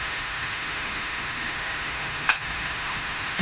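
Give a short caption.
Beef slices sizzling steadily in a wok.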